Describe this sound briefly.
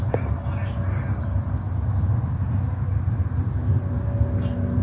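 Insect chirping in a steady, evenly pulsing high trill over a low steady rumble.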